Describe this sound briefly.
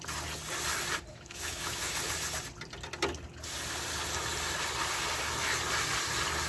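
Garden hose spray nozzle jetting water into a window air conditioner, a steady hiss and splash of spray against the unit.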